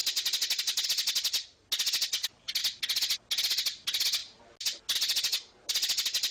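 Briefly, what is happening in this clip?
Sparrows chirping in a loud, rapid, almost unbroken stream of short chirps: a recorded lure call for trapping sparrows.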